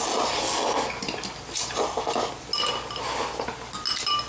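Instant noodles being slurped, then metal utensils clinking and scraping against the bowls several times in the second half.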